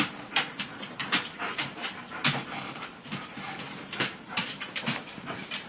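Corgi puppy making a run of short, sharp sounds at irregular intervals, about two or three a second.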